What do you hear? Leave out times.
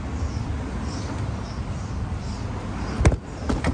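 An old tongue-and-groove wooden door being handled.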